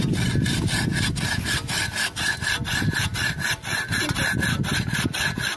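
Rapid, even scraping or sawing strokes, about five a second, each with a slight ringing edge.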